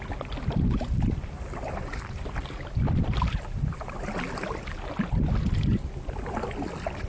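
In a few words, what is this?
kayak paddle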